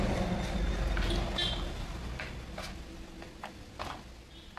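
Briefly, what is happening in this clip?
Steel hex nuts clinking as they are picked up and set down one at a time on a wooden board and against each other: a scattered run of sharp metallic clicks.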